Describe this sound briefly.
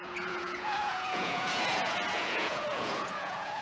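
Tyres squealing and skidding hard as a car, a first-generation Toyota Soarer among them, is driven flat out, with the engine revving high.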